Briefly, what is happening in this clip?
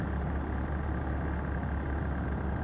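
Paramotor engine and propeller running steadily.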